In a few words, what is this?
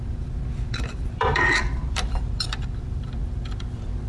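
hose clamp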